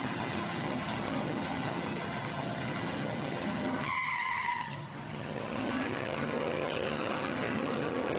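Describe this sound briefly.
Buick 455 cubic-inch V8s revving hard during drag-strip burnouts, the pitch climbing as the revs rise.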